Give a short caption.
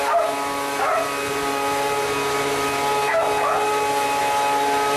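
Handheld leaf blower running at a steady speed while a dog barks and yips at it over and over.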